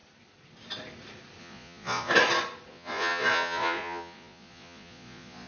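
Steel spoon clinking and scraping against a small stainless-steel bowl of saffron milk as it is stirred, in a couple of short bursts after a single click about a second in.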